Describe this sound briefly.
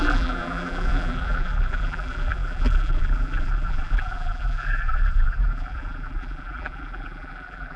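160 cc pit bike's single-cylinder engine revving.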